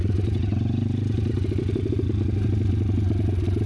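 Kayo pitbike's single-cylinder four-stroke engine running at low, steady revs as the bike rolls to a stop. The rider says it still isn't running well: the mixture is off, the idle is too high and it is slow to take throttle.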